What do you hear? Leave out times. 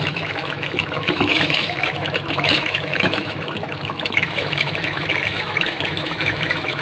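Chicken pieces in tomato gravy sizzling and bubbling in a cooking pot, a steady crackle.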